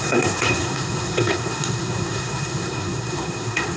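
Thick fish curry gravy sizzling gently in a kadai while a steel spatula stirs it, with a few short clicks of the spatula against the pan, mostly in the first second and once near the end.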